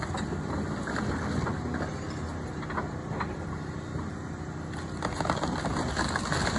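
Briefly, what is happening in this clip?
Caterpillar excavator's diesel engine running steadily under load while its bucket tears into a wooden house.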